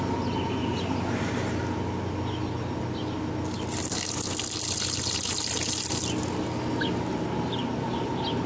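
Water poured from a glass jar onto potted plants, a splashing patter starting about three and a half seconds in and lasting nearly three seconds, over a steady background hum.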